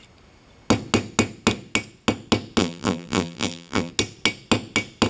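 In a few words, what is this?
hammer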